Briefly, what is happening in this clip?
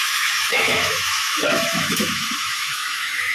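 Chicken in masala sizzling in an iron kadai while being stirred.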